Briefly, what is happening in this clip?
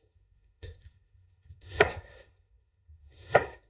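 Large kitchen knife chopping an onion on a wooden chopping board.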